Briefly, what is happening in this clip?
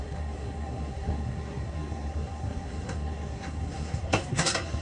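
Running noise inside a locomotive cab rolling slowly through a rail yard.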